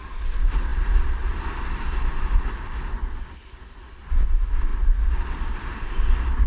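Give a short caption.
Wind rushing over a BMX rider's GoPro microphone in surges as the bike rolls over dirt jumps, with tyre noise on packed dirt and a few sharp knocks from landings.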